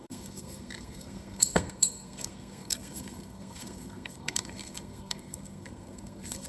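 Small metal clicks and clinks of a socket on an extension worked against a small-engine carburetor's float bowl, a few sharp ones close together about one and a half seconds in and lighter ones after, over a faint steady hum.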